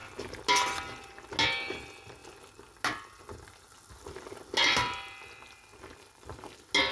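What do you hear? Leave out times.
Metal spoon stirring peppers in a stainless steel pot: faint, scattered clinks against the pot, about a dozen light knocks, each with a short ring, amid near silence.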